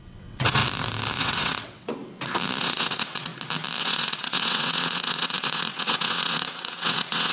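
Wire-feed welder arc crackling as a loose steel piece is welded down to a trailer frame: a short burst about half a second in, then a longer run of about five seconds that stops near the end.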